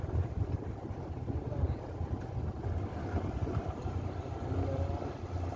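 Motorcycle engine running at steady road speed, a low, even drone, with wind buffeting the microphone on the moving bike.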